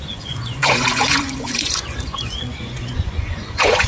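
Shallow water splashing and trickling as a rope is hauled in by hand at the water's edge, with two short splashes about a second in and near the end. A brief low pitched sound comes with the first splash.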